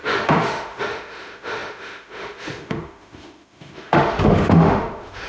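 A few faint knocks, then a short cluster of thuds about four seconds in: bare feet on a wooden floor. A voice cuts in at the very end.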